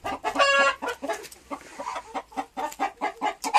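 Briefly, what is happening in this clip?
Hens clucking and pecking at a pile of fresh grass and horsetail shoots: a run of short clucks and taps.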